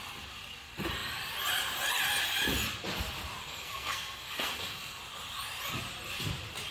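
Schumacher Cougar LD2 1/10 electric off-road buggy, with a 5.5-turn Reedy brushless motor, driving laps. The motor's whine rises and falls with the throttle, and there are several sharp thumps from the chassis and tyres.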